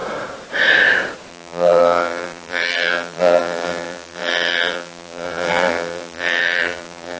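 A woman breathing hard from exertion: faint, quick breaths in and out, a little more than one a second.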